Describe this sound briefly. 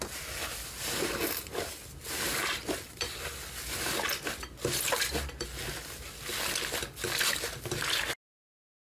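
Hands squeezing, stretching and pressing slime: a dense run of irregular soft crackles, clicks and squelchy pops.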